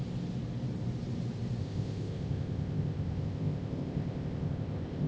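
Automatic car wash heard from inside the car: water spraying onto the windshield over a steady low hum of machinery. The high spray hiss eases about two and a half seconds in.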